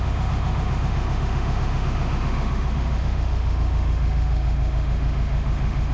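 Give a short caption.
Diesel farm tractor engine idling at low revs, heard from inside the cab: a steady low throb.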